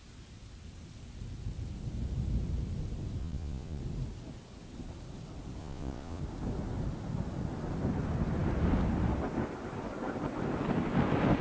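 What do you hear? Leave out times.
Thunder: a loud rolling rumble from a close lightning strike that starts loud, fades.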